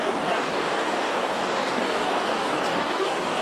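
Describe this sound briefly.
Steady rushing of the North Fork of the Virgin River flowing through the canyon.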